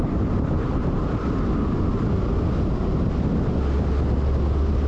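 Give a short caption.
MAN LE 280 B 4x4 truck cruising steadily on a sealed road: wind rushing over the roof-mounted microphone.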